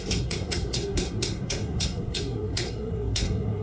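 DT Swiss 350 rear hub freehub with a 36-tooth star ratchet clicking as it coasts down: about a dozen crisp clicks that slow from about five a second to one every half second, then stop about three seconds in.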